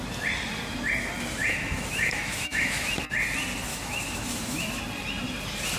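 A rhythmic series of short, buzzy high-pitched animal calls, about two a second, with a couple of brief clicks midway.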